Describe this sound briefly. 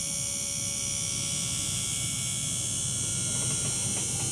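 Small electric circulation pump motor running with a steady buzz and a high hiss.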